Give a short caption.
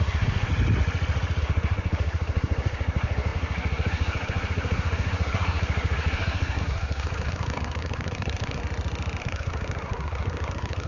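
2007 Honda Zoomer scooter's water-cooled four-stroke single-cylinder engine idling steadily. The engine is in good running order.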